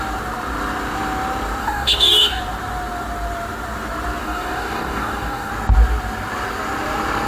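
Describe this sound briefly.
Motorcycle engine running on the move.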